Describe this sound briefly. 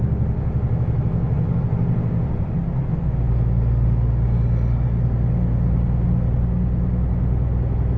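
Heavy truck's diesel engine droning steadily inside the cab at road speed.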